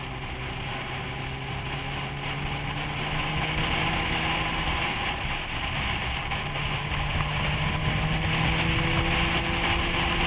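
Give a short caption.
Motorcycle engine running at road speed, its pitch rising and falling gently with the throttle, under steady wind rush on the helmet-mounted microphone.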